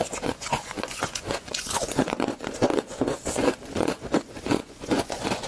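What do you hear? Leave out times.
Chunks of ice being bitten and chewed close to the microphone: a dense, irregular run of crisp crunches that keeps going without a break.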